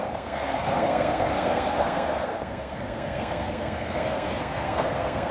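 Small waves breaking and washing up onto a sandy shore, a rushing surf that swells about a second in, eases, then builds again.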